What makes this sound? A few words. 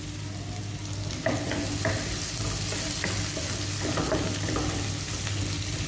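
frying food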